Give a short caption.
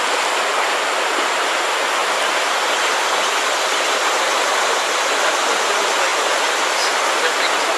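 Steady rush of bayou water flowing over a shallow rocky riffle.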